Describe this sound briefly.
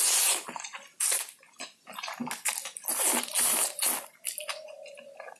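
Wet slurping and chewing of oily chilli oil noodles.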